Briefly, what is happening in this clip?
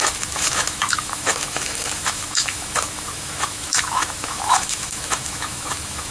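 Close-up chewing and biting of red bell pepper strips, with irregular crisp crunches and mouth clicks.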